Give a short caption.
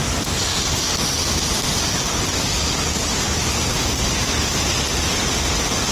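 Shielded metal arc (stick) welding on carbon steel pipe.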